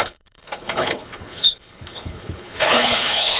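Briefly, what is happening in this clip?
A few handling clicks and knocks.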